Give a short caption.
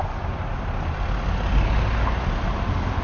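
Car cabin noise while driving.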